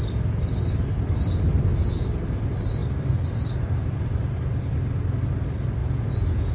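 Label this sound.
cardinal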